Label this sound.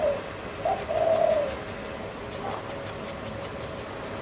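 bird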